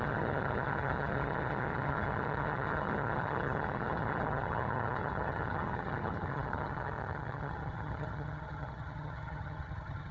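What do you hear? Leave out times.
Polaris Sportsman 570 ATV's single-cylinder engine running steadily while riding a dirt trail.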